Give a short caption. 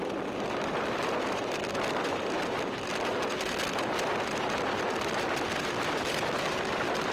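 Honda TRX420 quad's single-cylinder four-stroke engine running as the ATV rides across snow, under a dense rushing noise. The sound starts quiet and grows steadily louder as the quad picks up speed.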